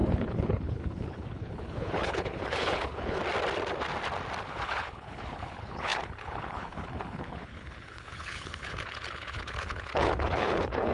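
Wind buffeting the microphone in gusts over the low rumble of a moving vehicle on the road.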